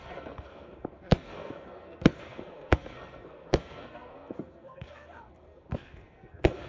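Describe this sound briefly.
Aerial fireworks going off.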